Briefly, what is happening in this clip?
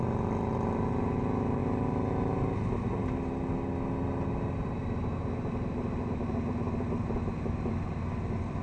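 Touring motorcycle's engine running under way.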